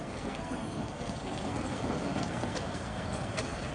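Steady, even background noise of an outdoor night scene, with one faint tick near the end.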